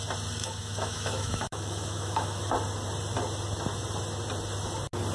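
Chopped onions frying in mustard oil in a nonstick pan, a steady sizzle with irregular light taps and scrapes of a wooden spatula stirring them. The onions are being fried to light brown.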